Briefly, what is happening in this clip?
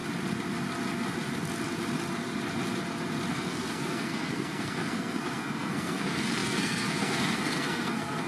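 A tractor with a tipping trailer passing close.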